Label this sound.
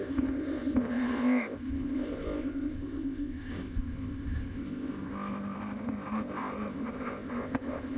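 motorcycle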